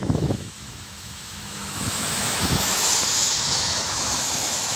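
Box truck driving past over a wet road: the hiss of tyres on the wet surface rises about two seconds in and holds. Wind buffets the microphone in the first second.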